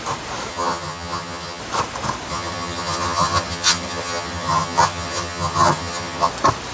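Knife blade shaving curls from a split stick of dry wood to make a feather stick: a series of short scraping cuts, sparse at first and then louder and quicker in the second half.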